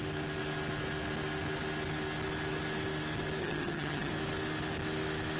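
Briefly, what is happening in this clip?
Yamaha FZ150i's 150 cc single-cylinder engine running steadily near 10,000 rpm at about 130 km/h, its pitch almost constant, under a steady rush of wind noise.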